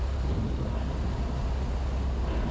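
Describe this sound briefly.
Waiex light airplane's engine idling with the propeller turning, heard inside the closed cockpit while taxiing on the ground.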